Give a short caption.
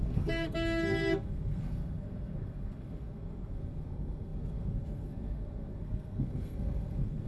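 A vehicle's engine idles with a low steady hum.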